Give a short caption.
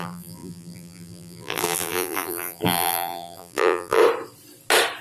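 A screwdriver clicking and knocking against the hard plastic base of a Philips blender while its back screws are undone, and the base is shifted about on a tile floor.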